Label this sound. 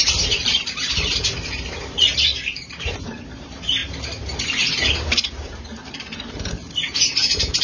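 budgerigar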